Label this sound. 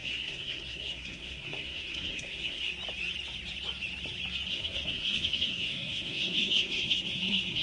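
ducklings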